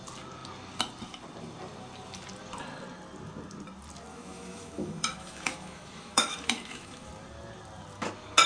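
Metal spoon stirring a mayonnaise-dressed salad of beef strips and pickles in a bowl: soft, wet mixing, with sharp clinks of the spoon against the bowl, most of them in the second half.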